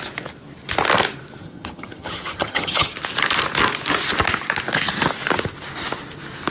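Paper padded mailer crinkling and rustling as it is opened and a hand reaches inside, with some tearing of paper. The sound comes in irregular bursts with short pauses.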